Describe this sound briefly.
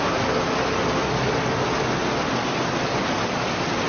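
Steady rain falling on puddled grass and mud: an even hiss.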